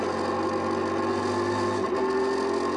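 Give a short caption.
Rally car's engine running hard at steady high revs, heard from inside the cabin.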